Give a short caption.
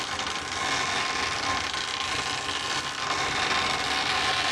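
Tyre strip cutting machine running, its motor driving two circular cutter discs that pull a tyre sidewall through and slice it into a strip.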